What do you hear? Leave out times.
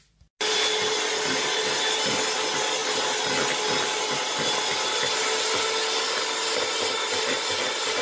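Scattered taps and clicks as eggs are cracked and separated.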